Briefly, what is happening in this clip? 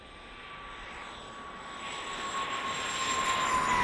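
Four JetsMunt 166 model jet turbines on a large RC Airbus A380 whining as it makes a low pass.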